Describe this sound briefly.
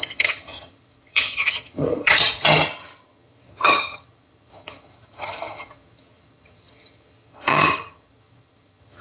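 Eggs being cracked on a stainless steel mixing bowl and dropped in, with knocks and clinks of the metal bowl and wire whisk: a series of separate sharp knocks and short clattering bursts at irregular intervals.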